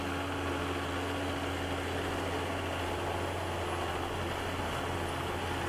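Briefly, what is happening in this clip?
John Deere tractor's diesel engine running steadily under load as it pulls a disc harrow through dry soil, a constant low drone.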